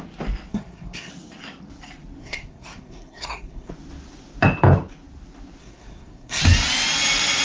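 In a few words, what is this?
drill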